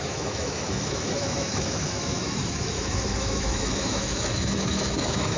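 Tri-ang Hornby 00-scale tender-drive steam locomotive model running with a train of vans: the electric motor whirring and the wheels rolling over the rails and points, growing louder toward the end.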